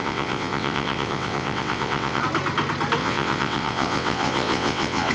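The single-cylinder diesel engine of a motorized cargo cart (nosimon) chugging with a rapid, even beat while the cart drives along.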